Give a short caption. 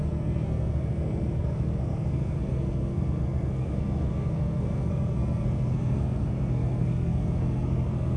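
Peterbilt 579 semi truck driving at steady speed: a continuous low engine and road rumble.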